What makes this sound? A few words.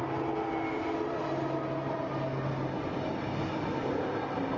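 train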